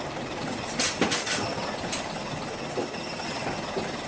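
Sharp knocks and clanks from the Pegasus jet engine being guided by hand into its airframe: a quick cluster about a second in, then single knocks near two and three seconds in, over a steady background rumble.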